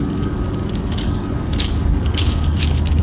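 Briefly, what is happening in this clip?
Close handling noise as an angler lands and holds a smallmouth bass.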